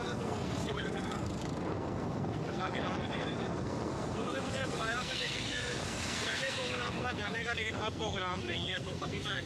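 Loud, steady wind rushing over the microphone while moving along a road. From about halfway through, a man's voice talks over it.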